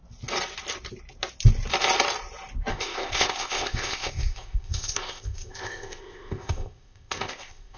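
Small plastic Lego bricks clicking and clattering in quick, irregular runs, as loose pieces are sorted through and handled.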